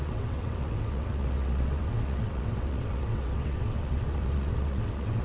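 Steady low hum with a faint hiss and no clicks or changes: background room tone.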